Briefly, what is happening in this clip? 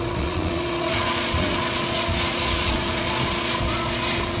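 A Paasche H single-action airbrush hissing steadily as it sprays thinned ink at about 25 PSI, with the steady hum of an Iwata Smart Jet compressor underneath.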